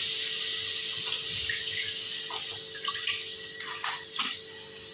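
Milk pouring from a packet into a hot frying pan: a steady splashing hiss that fades gradually as the stream thins, then a few last drips near the end as the packet empties.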